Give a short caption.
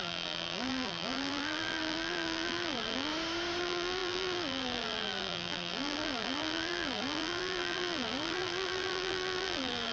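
Small two-stroke glow-fuel nitro engine, an SH PT21-P3 (3.48 cc), heard from a camera on the RC buggy itself.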